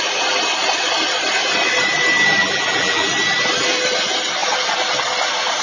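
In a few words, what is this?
drill press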